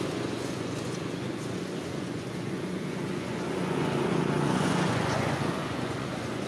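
A motor vehicle engine running steadily, with a low hum that grows louder about three and a half seconds in and then eases off, as if a vehicle is passing.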